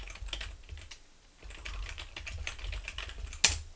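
Typing on a computer keyboard: a quick run of keystrokes entering a short command, with one louder key press near the end.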